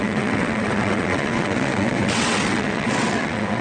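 Amrit Bharat Express passenger coaches rolling slowly along the platform, with a steady rumble and hum. Two short hisses come past halfway and again about three seconds in.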